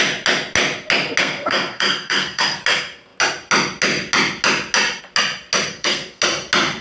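Steady hammer blows, about three a second, each ringing briefly. There is a short pause about a third of the way in and another near the end.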